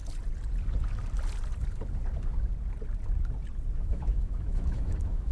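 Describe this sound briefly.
Wind buffeting the microphone on an open boat at sea, a steady low rumble, with scattered light clicks and knocks.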